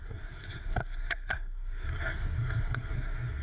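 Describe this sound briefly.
Wind rumbling steadily on a GoPro Hero3's microphone as a skier descends, with skis hissing and scraping over snow and scattered knocks and clicks.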